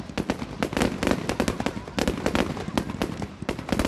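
Fireworks display in full flow: a dense, unbroken run of bangs and crackles, many a second, from several shells bursting at once.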